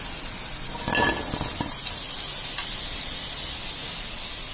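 Hot oil sizzling steadily as besan gatte deep-fry in a kadhai, with a sharp knock about a second in and a fainter one a little later.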